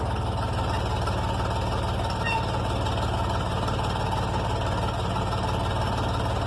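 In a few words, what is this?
tractor engine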